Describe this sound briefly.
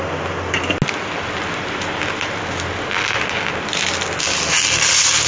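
Egg frying on a cast-iron tawa with a faint crackling sizzle.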